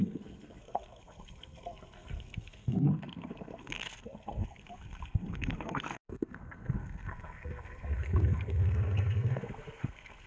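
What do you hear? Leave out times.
Underwater sound picked up through a camera's waterproof housing: water gurgling and sloshing, with many scattered clicks and knocks.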